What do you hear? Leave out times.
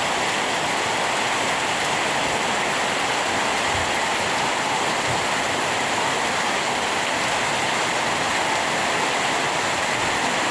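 Heavy rain pouring steadily on tiled roofs and trees, a dense even hiss.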